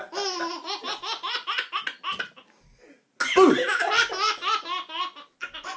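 A man laughing heartily in quick, rhythmic bursts that die away, then, after a brief pause about two-thirds of the way in, a sudden burst of a baby's belly laughter.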